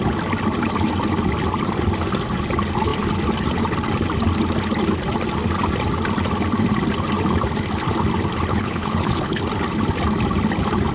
göhren, strandpromenade: wasserbecken - the city, the country & me: water basin, trick fountains
drain of a water basin
the city, the country & me: october 2, 2010
Göhren, Germany, 2 October, 15:31